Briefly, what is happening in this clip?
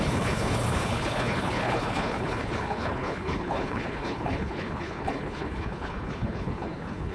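Freight train of covered hopper cars rolling away, its steel wheels clacking over the rail joints in a steady rhythm.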